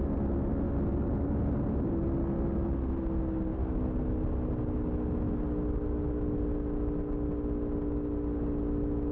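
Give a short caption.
Aprilia RSV4 RF's V4 engine through a de-catted SC Project CRT exhaust, cruising at a steady highway pace.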